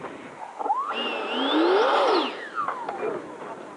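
A radio-controlled model jet flying past, its whine rising in pitch as it approaches, loudest about halfway through, then dropping in pitch as it goes away.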